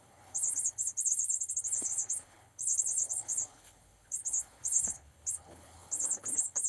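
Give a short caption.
Hanging bouncy toy mouse chirping with high squeaks in quick bursts of several notes, coming at irregular times as it bounces on its cord, with a few faint knocks.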